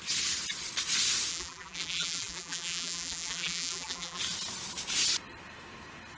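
Dry brush and leaf litter rustling in irregular swells of hiss, cutting off abruptly about five seconds in and leaving a faint steady background.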